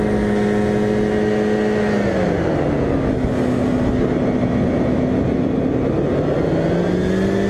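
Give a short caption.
Ultralight trike's engine and propeller running steadily in flight.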